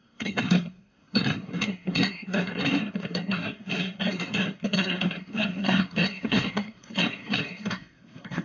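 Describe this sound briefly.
Steel locking rod and locking plate of a manual tire-mounting station clinking and rattling against the wheel hub as they are turned and cinched down to clamp a steel tractor rim.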